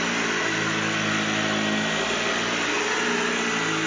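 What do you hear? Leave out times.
Hoover Lightweight 1340 upright vacuum cleaner running on carpet.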